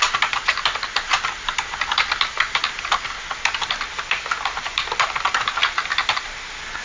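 Typing on a computer keyboard: a quick, uneven run of key clicks that stops about a second and a half before the end.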